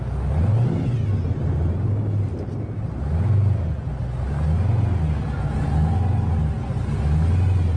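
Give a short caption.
Supercharged V8 of a pro street drag car idling and creeping along with a heavy, lopey rhythm.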